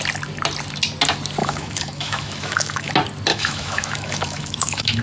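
Raw chicken pieces being mixed through a wet spice marinade in a metal bowl: irregular wet squelches and sticky clicks.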